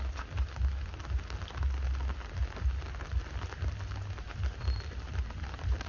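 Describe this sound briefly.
Outdoor ambience dominated by wind buffeting the microphone, with scattered light crackles and rustling.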